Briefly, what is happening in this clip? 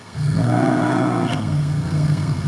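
Domestic cat giving two long, low growling yowls.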